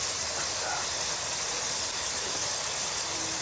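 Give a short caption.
Eggs and sliced vegetables cooking in liquid in a wok, giving a steady sizzling hiss.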